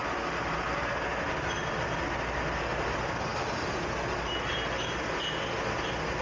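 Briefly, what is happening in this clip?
Commercial conveyor dish machine running: a steady, loud wash of water spray and pump noise.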